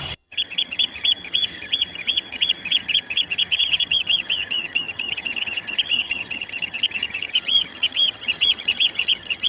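Small birds chirping: a dense, even run of short high chirps, several a second, that starts and stops abruptly.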